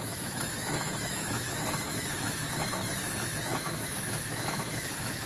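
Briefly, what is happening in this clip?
LEGO model of Titanic's reciprocating steam engine running, its plastic cylinder, connecting rods and eccentrics moving with a steady mechanical whirr and a fast, even clicking.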